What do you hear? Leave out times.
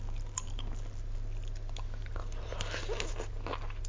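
Grilled prawns being peeled and eaten: shells cracking and crackling under the fingers, with biting and chewing of the prawn meat, in an uneven run of small crunches and clicks over a steady low hum.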